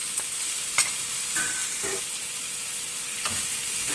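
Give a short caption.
Sliced bitter gourd stir-frying in a frying pan: a steady sizzle, with a wooden spatula scraping and tapping against the pan.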